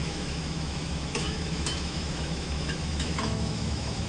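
Potato and papaya pieces sizzling in oil in a stainless steel kadhai while a metal slotted spatula stirs them, with several sharp scrapes and taps of the spatula on the pan.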